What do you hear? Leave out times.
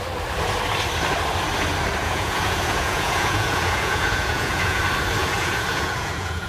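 Metro Trains Melbourne electric suburban train passing at speed.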